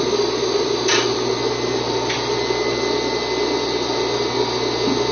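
Steady hum of an industrial coverstitch sewing machine's motor running between seams. Just after the start there is a sharp snip of fabric shears trimming the excess, then a couple of faint clicks.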